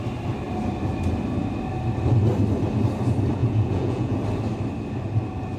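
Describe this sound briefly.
Interior of a Siemens-Adtranz Type A1 metro car running through a tunnel: steady rumble of wheels on track.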